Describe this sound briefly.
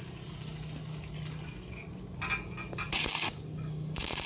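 Steel pieces of an A-frame roof truss clanking and ringing as they are moved and flipped, with four short bursts of arc-welding sizzle from tack welds, over a steady low hum.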